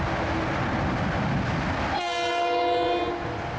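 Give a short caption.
Metro-North train passing the station, its running noise loud and steady throughout.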